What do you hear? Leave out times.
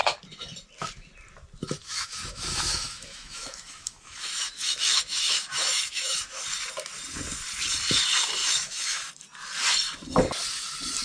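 Repeated rough rubbing and scraping strokes, in uneven swells.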